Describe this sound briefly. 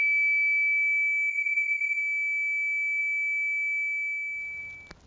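A steady, high-pitched ringing tone, a film sound-design effect of the kind used for a character's disorientation.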